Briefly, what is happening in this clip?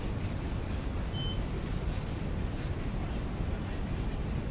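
Graviner Mk6 oil mist detector's alarm buzzer.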